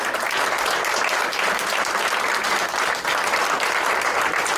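An audience applauding, many hands clapping in a dense, continuous round of applause.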